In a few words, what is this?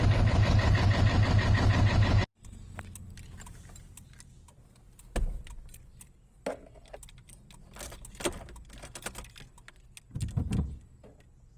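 diesel engine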